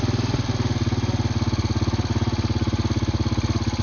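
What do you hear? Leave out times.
A small engine running at a steady speed, an even drone that does not change.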